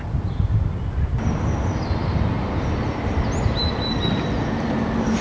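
Bombardier Flexity Swift (SL Class A32) tram approaching, a steady low hum growing slowly louder. Birds chirp a few times over it.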